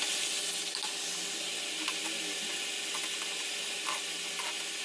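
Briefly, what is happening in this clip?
Cubes of shakarpara dough deep-frying in hot oil in a pan.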